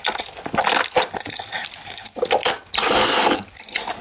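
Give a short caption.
Wet, sloppy sounds of noodles and black bean sauce being handled, with many short clicks and taps of utensils against the dish.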